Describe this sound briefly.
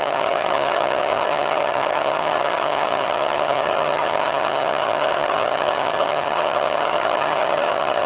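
Bridgeport variable-speed-head milling machine running with its spindle turning and the quill power feed engaged: a steady mechanical whir of the head and feed gearing.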